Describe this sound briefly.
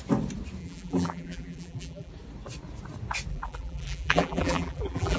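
Rustling and brushing of leafy potted plants as they are parted by hand, with a young chicken stirring among them.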